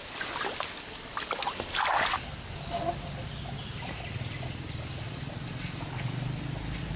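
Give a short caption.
Fine-mesh nylon fishing net being handled: rustling, light knocks and water sloshing in the shallows.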